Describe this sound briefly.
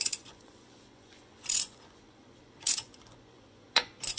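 Socket ratchet clicking in about seven short bursts as a bolt is backed out through a universal joint and extension, the pawl ratcheting on each back-swing.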